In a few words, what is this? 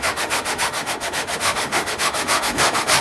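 sanding block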